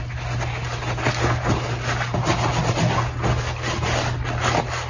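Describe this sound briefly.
Paper towel wet with paint thinner rubbing and wiping the oily inside of a car's oil filter housing in repeated strokes.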